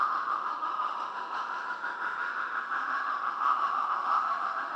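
Steam locomotive sound from a DCC sound decoder with the Wheeltappers sound file, played through a small speaker in a Hornby K1 model's tender: a steady, even hiss of steam at rest.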